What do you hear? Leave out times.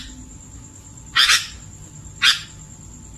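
Sooty-headed bulbul (kutilang) calling.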